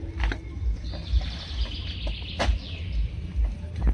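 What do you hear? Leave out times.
Birds chirping and trilling, with a series of sharp snaps and rustles as banana leaves are cut and handled.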